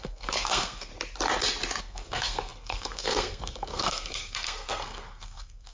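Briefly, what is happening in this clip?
Sticky slime clicking and crackling as it is handled.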